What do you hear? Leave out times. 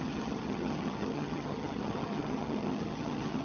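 An EMD GT46MAC (WDG-4) diesel locomotive, with its 16-cylinder two-stroke engine, runs past.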